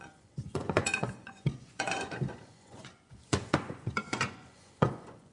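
Cookware and kitchen utensils knocking and clinking on a counter and stovetop: an irregular clatter of sharp knocks, a few with a short metallic ring.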